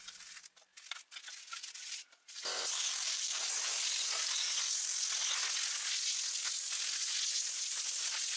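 Compressed-air blow gun hissing steadily as it blows off a bare flathead V8 engine block. The hiss starts about two and a half seconds in and runs unbroken, with a few faint clicks of handling before it.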